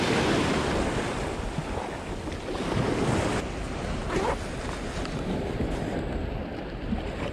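Sea waves breaking and washing over rocks and pebbles on a rocky shore, loudest at the start and easing off, with wind buffeting the microphone.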